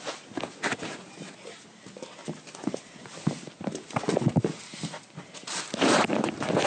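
Irregular footsteps and small knocks on a hard floor, mixed with camera-handling noise. There are heavier thuds about four seconds in and a loud stretch of rustling near the end.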